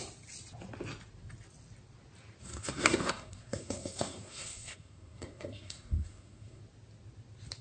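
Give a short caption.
Plastic bottles of foam beads being handled, opened and poured, in irregular bursts of rustling and rattling with short quiet gaps between.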